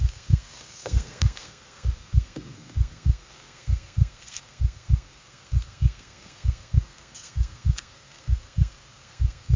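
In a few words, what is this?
heartbeat sound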